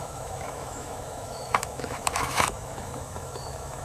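A few rustling footsteps in dry leaves and grass about two seconds in, over faint outdoor quiet. A short high chirp repeats faintly about every two seconds.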